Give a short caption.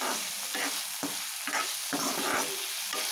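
Softened tomatoes, onions and chillies sizzling in oil in a kadai while a spoon stirs them, scraping and clicking against the pan at irregular moments.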